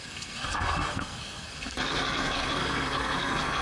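A few light knocks and rustles, then from about two seconds in the steady running of a boat's outboard motor with water noise.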